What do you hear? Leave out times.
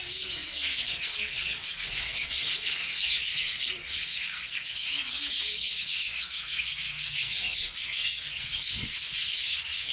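A flock of budgerigars chattering and warbling without a break, many overlapping quick chirps, with a wing flutter now and then.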